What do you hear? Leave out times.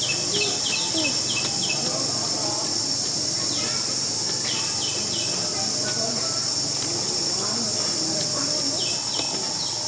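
Outdoor insect chorus: a steady high-pitched drone.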